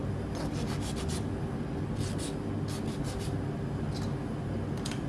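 Short scratchy strokes, several in quick runs, as flat green amarappayar beans are slit lengthwise and cut into strips.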